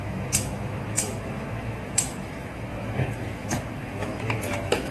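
Light, sharp clicks, about seven at uneven intervals, from a 12 V four-pin relay being switched and handled with multimeter probes and clip leads during a continuity test.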